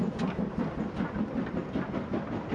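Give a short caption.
Steam tank locomotive pulling a train of coaches away.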